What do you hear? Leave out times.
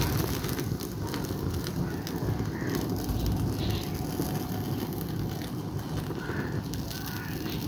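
Small paper fire on the ground burning down, crackling faintly with scattered sharp little pops.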